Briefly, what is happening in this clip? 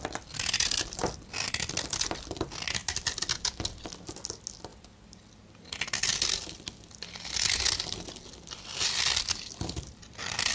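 A utility-knife blade cutting and scraping through a dry, cracked bar of brown soap in repeated crunchy strokes, crumbs scattering.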